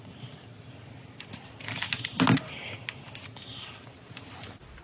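A few light clicks and taps from a marker pen being handled and set down, the loudest click about halfway through.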